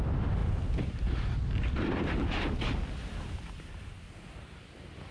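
Wind buffeting the microphone while a snowboard scrapes and hisses over wind-crusted snow on a fast descent. It is loudest and roughest about one and a half to two and a half seconds in, then fades away over the rest.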